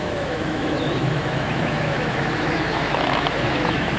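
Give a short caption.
Classic Mini's engine running at low speed as it approaches slowly along a lane, with a low steady rumble. Birds call throughout, short repeated calls and high chirps.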